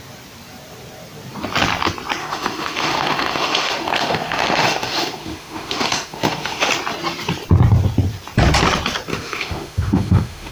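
Plastic mailer bag crinkling and rustling as a cardboard shaver box and a paper slip are pulled out of it, with many small clicks. Near the end come a few dull thumps, the loudest sounds, as the box is handled and set down.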